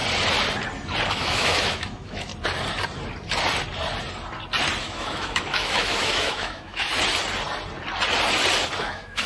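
Concrete rake (come-along) being pulled through wet concrete, a gritty scraping swish about once a second, over the steady low hum of the concrete pump's engine.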